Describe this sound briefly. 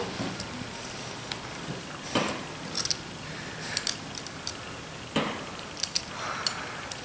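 Small metal construction-set parts (perforated strips, long screws and nuts) clinking and clicking as they are handled and fitted together.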